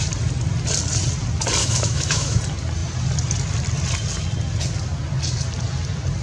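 A steady low rumble, with brief crackling rustles now and then, the strongest about one and a half seconds in.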